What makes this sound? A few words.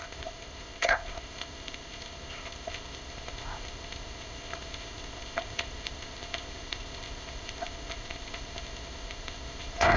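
speargun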